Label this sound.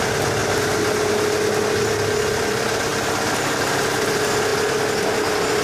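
telehandler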